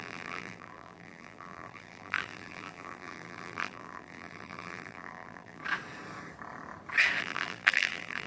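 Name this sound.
raccoon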